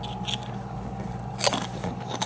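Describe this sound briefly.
Crunchy chips being bitten and chewed close to the microphone: scattered short crunches.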